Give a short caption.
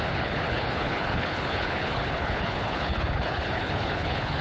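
Steady outdoor background noise, a low rumble under a hiss.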